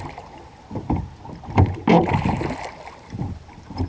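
A small dinghy being rowed with wooden oars in metal rowlocks: a steady rhythm of strokes, each a knock of the oars in the rowlocks with the blades dipping into the water, the loudest about two seconds in.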